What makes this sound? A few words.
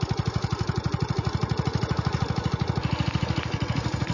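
vehicle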